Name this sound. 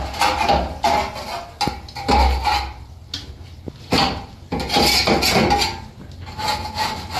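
wall scraping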